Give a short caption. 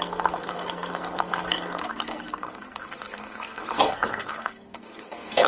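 Keurig K-Elite single-serve brewer dispensing 8 ounces of hot water on a water-only cycle: its pump hums steadily while a stream of water splashes into a ceramic mug.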